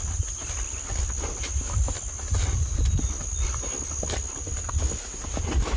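A steady, high-pitched insect trill over a fluctuating low rumble, with scattered soft knocks.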